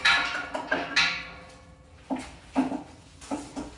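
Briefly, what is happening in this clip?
A ratchet strap being unfastened and pulled off a cast iron radiator: scattered metallic clicks and knocks.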